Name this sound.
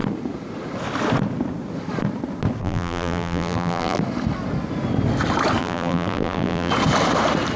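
fireworks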